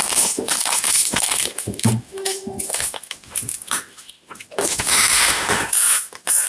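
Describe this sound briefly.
A plastic snack bag crinkling as hands rummage in it, mixed with crunchy chips being bitten and chewed, in irregular rustles and crunches.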